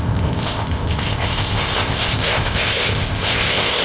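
Thin plastic carrier bag rustling and crinkling as it is untied and pulled open by hand, getting louder near the end, over a steady low hum.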